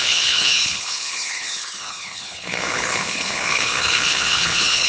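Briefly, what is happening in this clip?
Small electric drill with a 1.4 mm bit boring pin holes into a thin wooden piece.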